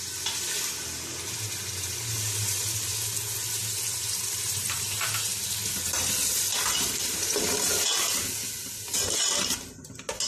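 Mutton pieces sizzling in hot oil in a pressure-cooker pot while a slotted metal spoon stirs and scrapes them around the pot. The scrapes grow louder in the last few seconds, and the sizzle cuts off suddenly near the end.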